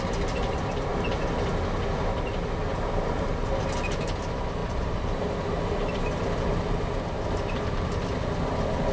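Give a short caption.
Amtrak passenger train in motion, heard from inside the car: a steady rumble of wheels on the rails, with a few sharp clicks scattered through it.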